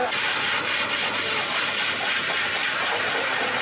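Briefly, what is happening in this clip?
Alaskan malamute whining and howling.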